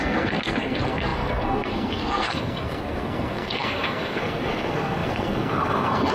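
Shallow seawater splashing and sloshing around hands and legs as greenlip mussels are pulled off submerged rocks, with a few short clicks and a louder splash about five and a half seconds in.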